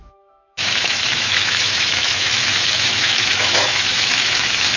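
Chicken pieces shallow-frying in coconut oil, sizzling steadily. The sizzle starts abruptly under a second in, after a brief near silence.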